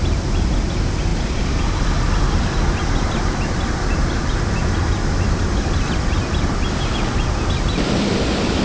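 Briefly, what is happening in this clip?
Open-air ambience dominated by a steady low rumble of wind on the microphone, with faint scattered high ticks over most of it.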